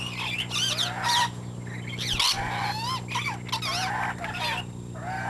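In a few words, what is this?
parrot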